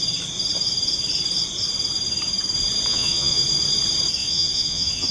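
Night-time chorus of crickets and other forest insects, a steady high-pitched trill with fainter pulsing chirps above it.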